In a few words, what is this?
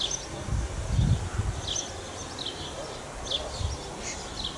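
bird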